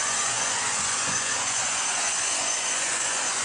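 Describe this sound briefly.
Dyson V6 cordless stick vacuum running on carpeted stairs, a steady motor whine over airflow hiss.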